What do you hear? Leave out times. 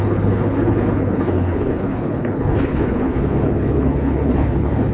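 Onboard sound of a JR KiHa 25 diesel railcar: its diesel engine running with a strong low hum that shifts in pitch in steps several times, mixed with the rumble of the train.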